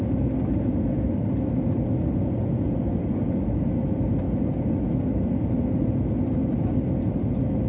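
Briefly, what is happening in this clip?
Airliner's turbofan engines and airflow heard from inside the cabin during the descent to land: a steady, dense low rumble with a faint thin tone running through it.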